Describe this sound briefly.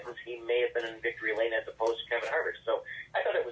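Only speech: a man talking without a break, with the thin, narrow sound of a telephone line.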